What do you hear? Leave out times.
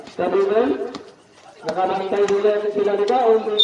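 A loud voice calling out in drawn-out phrases with short breaks.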